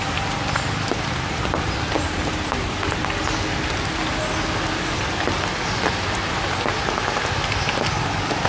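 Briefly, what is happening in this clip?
Rain falling in the tree canopy: a steady wash of rain with irregular sharp taps of drops hitting leaves and branches.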